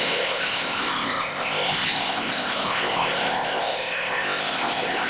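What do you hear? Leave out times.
Several 1/5-scale gas RC trucks with small two-stroke engines revving up and down together while racing, their pitches rising and falling and overlapping.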